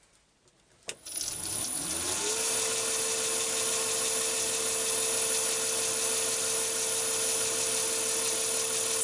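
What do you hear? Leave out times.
Mini metal lathe's motor starting and winding up to a steady whine, with the chuck turning at about 800 rpm. A tool cutting the spinning brass workpiece gives three spells of shrill scraping.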